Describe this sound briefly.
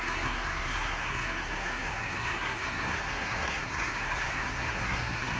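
Rear-mounted diesel engine of a coach idling steadily, running slightly unevenly ('pincang', limping). The crew suspect dirty or mixed diesel fuel clogging the fuel supply.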